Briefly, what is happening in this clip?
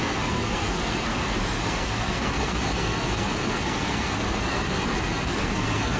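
Steady rush of white-water river rapids, with wind buffeting the microphone in low rumbling gusts.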